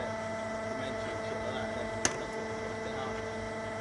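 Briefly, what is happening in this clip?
Cable-pulling capstan winch running steadily with a constant whine as it hauls rope for a cable pull.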